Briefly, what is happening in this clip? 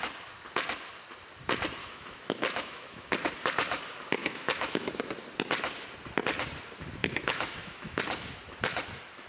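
Low-noise 170-shot firework barrage cake firing.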